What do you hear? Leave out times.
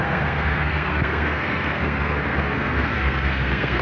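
Steady hiss of heavy rain falling on pavement and hedges, with a continuous low rumble underneath.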